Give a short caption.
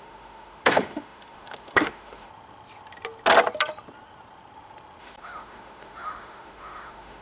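A cKc Voyager chopping knife chopping through a board with light wrist-flick strokes: a handful of sharp, separate cracks as the blade bites and the wood splinters.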